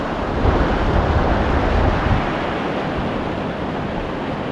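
Fast-flowing river water rushing steadily, with wind rumbling on the microphone.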